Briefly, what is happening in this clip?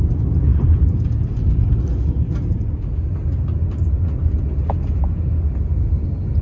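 Cabin noise of a TGV Euroduplex high-speed train on the move: a steady low rumble of running gear and track.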